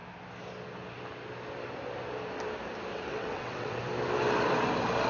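Freshly rebuilt LT1 small-block V8 of a 1996 Chevrolet Impala SS idling, a steady hum that grows gradually louder.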